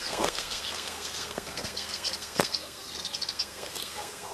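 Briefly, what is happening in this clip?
Honey bees buzzing around an open hive, with a few short knocks as the wooden frame is handled over the box.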